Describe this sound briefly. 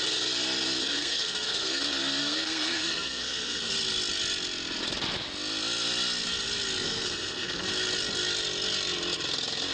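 Twinshock motocross motorcycle's engine being raced round a dirt track.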